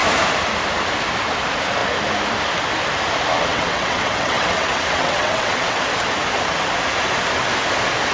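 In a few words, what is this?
surf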